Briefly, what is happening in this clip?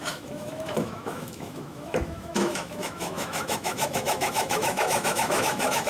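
Bare hacksaw blade, held by hand, cutting through the plastic case of a sealed maintenance-free motorcycle battery. It starts with a few slow, uneven strokes.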